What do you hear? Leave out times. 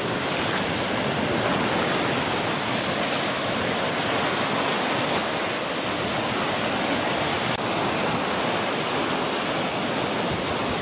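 Sea surf breaking and washing up a sandy beach close by, a continuous rush of waves and foam.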